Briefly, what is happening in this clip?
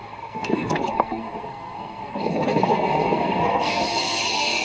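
A scuba diver breathing through a regulator underwater: a hissing inhalation through the demand valve alternating with a rumbling gush of exhaled bubbles.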